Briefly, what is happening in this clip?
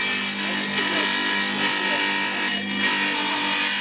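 Electric benchtop tile saw running with a steady motor hum while its blade grinds through a small piece of stone.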